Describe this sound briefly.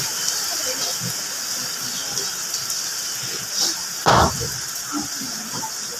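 Cooking at a stove.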